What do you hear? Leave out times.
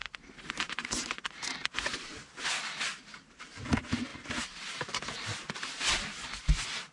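Hands handling electrical wiring and plastic interior trim in a car's opened centre console: irregular rustling and crinkling with small sharp clicks now and then.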